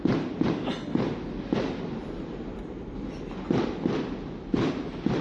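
Fireworks going off in an irregular string of sharp bangs, each trailing off in a short echo, with a lull of about two seconds in the middle.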